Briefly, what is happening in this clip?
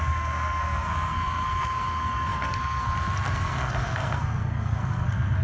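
Small electric motor of a Diecast Masters RC Western Star dump truck whining steadily as it raises the dump bed.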